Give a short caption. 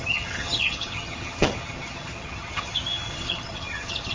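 Birds chirping throughout, with short calls and quick trills, some lower warbled phrases, and a few sharp clicks over a steady low background hum.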